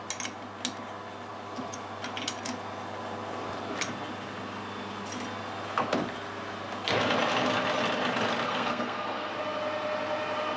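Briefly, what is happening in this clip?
Metal lathe running with a steady hum while a bronze bar is faced in its three-jaw chuck.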